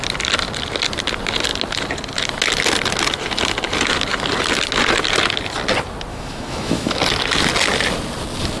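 Close handling noise of fishing tackle: irregular rustling, crinkling and small clicks as hands work fishing line and a lure, with a sharper click about two seconds in.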